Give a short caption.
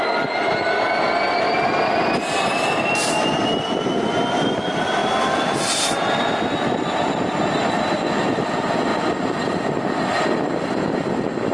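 Class 66 diesel locomotive's two-stroke V12 engine idling with a steady note.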